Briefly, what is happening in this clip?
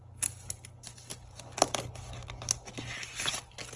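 Clear plastic cash envelopes crinkling and paper banknotes rustling as cash is handled and shuffled, with several sharp clicks scattered through it.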